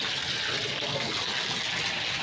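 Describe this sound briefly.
Hailstorm: hail and rain pelting down, a steady dense hiss with scattered sharp ticks of hailstones striking.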